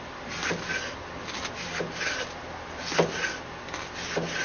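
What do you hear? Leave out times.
Kitchen knife working a cucumber on a wooden cutting board.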